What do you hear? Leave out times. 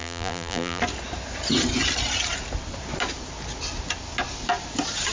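Scattered clinks and knocks of a metal ladle and spoon against bowls and steel pots, with brief stirring and sloshing of liquid.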